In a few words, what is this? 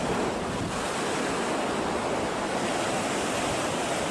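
ocean surf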